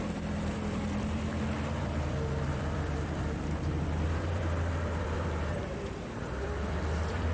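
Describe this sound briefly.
Wheel loader's diesel engine running close by as the machine drives and turns.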